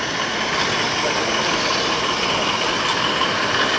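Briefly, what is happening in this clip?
Sound-fitted OO gauge model diesel locomotive playing a diesel engine idling sound through its small speaker: a steady hum with a faint whine, over exhibition-hall crowd noise.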